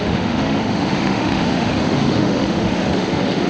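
Racing go-kart engines running at speed as karts drive past on the track, a steady high-pitched engine drone.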